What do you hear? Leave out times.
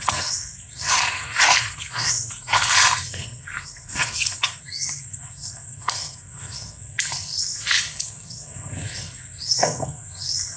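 Outdoor bird and insect sound.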